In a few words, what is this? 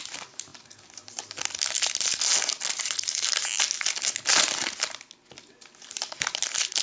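foil wrapper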